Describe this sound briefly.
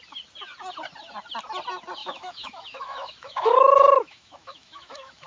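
Flock of free-range village chickens clucking steadily.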